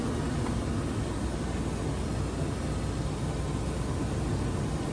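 Heavy truck's engine running with a steady low rumble.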